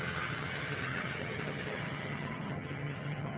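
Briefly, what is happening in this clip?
Backhoe loader's diesel engine running as the machine drives past and off down the road.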